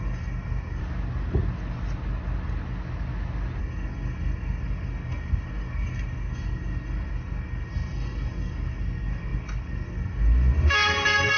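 Diesel locomotive's multi-tone air horn sounding three quick blasts near the end, over a steady low rumble.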